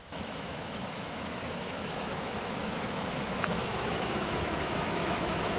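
Waterfall: white water rushing over rocks, a steady wash of noise that grows gradually louder.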